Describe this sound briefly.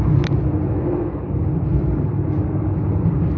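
Funicular car running downhill on its rails: a steady low rumble with a faint hum and scattered sharp clicks.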